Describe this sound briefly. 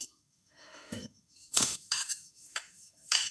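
Wooden rolling pin rolling and knocking on a wooden board as a warm sesame-jaggery mixture is flattened.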